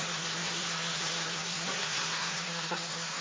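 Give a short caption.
Festool random orbital sander running with its dust-extraction hose on a cast iron table saw top: a steady hum under a broad hiss.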